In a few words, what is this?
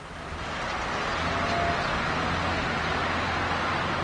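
vehicle engine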